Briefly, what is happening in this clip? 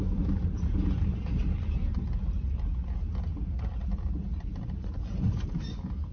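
Low, steady rumble of a car driving along a rough, dusty street, heard from inside the cabin.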